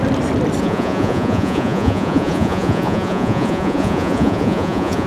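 Fast river current rushing past, a steady, unbroken rushing noise.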